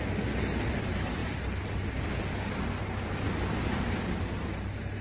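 Sea waves washing and breaking against shoreline rocks in a steady rush of surf, with wind on the microphone.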